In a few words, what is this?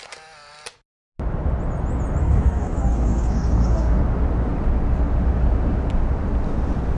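wind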